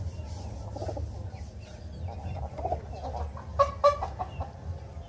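Short clucking bird calls, the two sharpest coming close together about four seconds in, over a steady low rumble.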